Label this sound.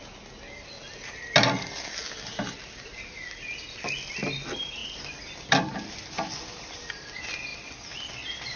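grilling meat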